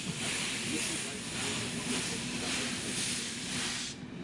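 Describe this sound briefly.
Passenger train rolling along, heard from an open carriage window: wheels clattering over rail joints under a steady low hum.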